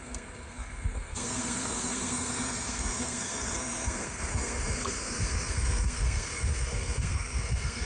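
Steady steam hiss from a half-scale 65 HP Case steam traction engine, coming in about a second in, over a low gusty rumble.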